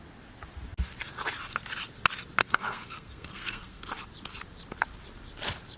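Handling noise of raw pork being moved about on a bed of leaves: a dull thump about a second in, then irregular crinkling, rustling and sharp clicks that die away near the end.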